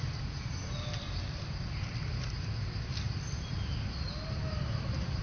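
Forest ambience: a steady high insect drone over a low rumble, with a few short chirping calls scattered through.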